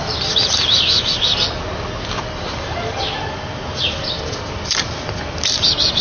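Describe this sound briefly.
Birds chirping throughout, with three bursts of rapid high trilling.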